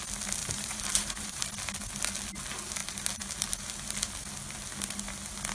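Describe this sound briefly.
Takoyaki batter balls sizzling in the oiled cups of a takoyaki hot plate, a steady hiss with many small crackles and pops as they finish cooking. A low steady hum runs underneath.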